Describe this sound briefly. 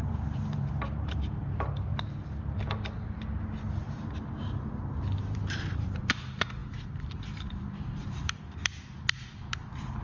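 Plastic clicks, taps and scrapes of an impact wrench's housing halves and internal parts being handled and fitted together, with a steady low rumble underneath.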